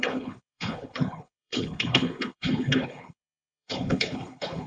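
Clicking of the ANET A2 3D printer's LCD control knob being turned and pressed through its menus. The clicks come in short runs with brief silences between them, over a faint hum.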